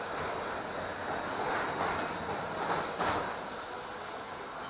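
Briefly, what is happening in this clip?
Tram running along the track, heard on board.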